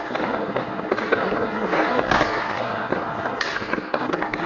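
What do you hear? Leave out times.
Many fireworks and firecrackers going off at once: a continuous dense crackle and popping.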